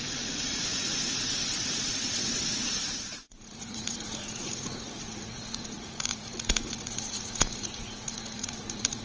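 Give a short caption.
Pancake batter sizzling on a hot, greased flat-top griddle as it is poured, with a steady hiss and scattered small pops.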